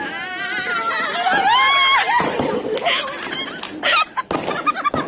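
A long, high-pitched squeal from a person's voice that dips and then rises in pitch and is loudest about one and a half seconds in, followed by laughter and excited voices, with several sharp cracks.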